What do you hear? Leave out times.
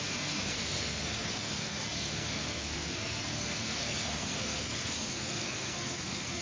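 Workshop machinery running.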